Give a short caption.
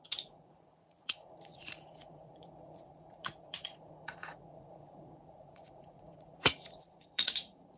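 Slime being squeezed by hand out of small plastic containers and piping bags: irregular crackling clicks and pops with soft squishes, some clicks much louder than others.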